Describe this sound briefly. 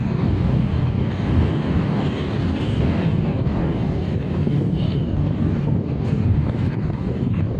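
Steady rumbling noise of road traffic, motorbikes and cars, crossing the bridge.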